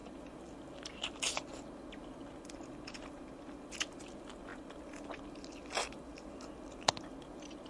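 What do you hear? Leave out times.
Close-miked chewing and biting while eating oven-roasted chicken wings.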